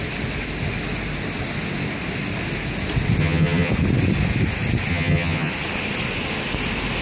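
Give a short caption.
Open-air street ambience with a steady hiss.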